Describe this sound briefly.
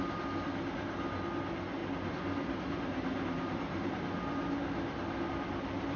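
Caterpillar 330D L hydraulic excavator's C9 diesel engine running steadily under working load while it digs and swings.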